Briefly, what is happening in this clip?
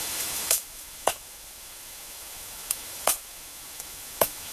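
A meat cleaver chopping raw chicken on a round wooden chopping block: five sharp chops at uneven intervals.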